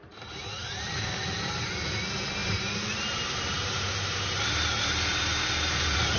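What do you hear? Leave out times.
Cordless drill boring a 7/32-inch pilot hole through plastic trim and wood into a metal stud.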